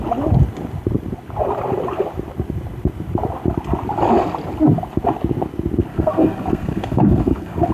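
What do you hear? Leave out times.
Water splashing and sloshing in an inflatable paddling pool as a person wades and kicks through it, with irregular dull thumps.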